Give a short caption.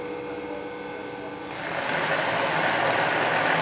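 Juki embroidery machine stitching steadily at speed while the fabric in the hoop is guided by hand for free-motion embroidery.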